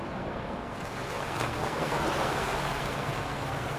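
Boat engine running on the water with the wash of water and wind. About a second in, a steady engine hum and hissing spray come in and hold.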